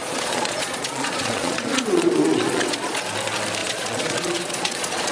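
LEGO Great Ball Contraption modules running: small plastic balls clattering down ramps and through Technic mechanisms, with constant quick clicking and rattling. A brief vocal sound rises and falls about two seconds in.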